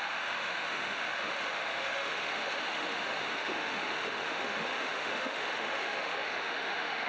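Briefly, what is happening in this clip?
Piper PA-12 Super Cruiser's engine and propeller at takeoff power through the takeoff roll and lift-off, under heavy wind rush on a microphone mounted outside on the wing. The sound is steady.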